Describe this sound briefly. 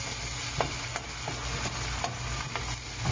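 Chopped garlic, onion, chilli and capsicum sizzling in oil in a stainless steel pan while a metal spoon stirs in red chilli sauce and ketchup.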